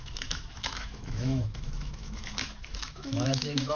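Glossy gift wrapping paper crinkling and rustling in irregular crackles as a present is handled and unwrapped by hand.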